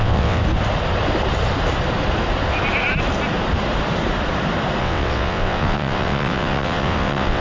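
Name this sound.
ambience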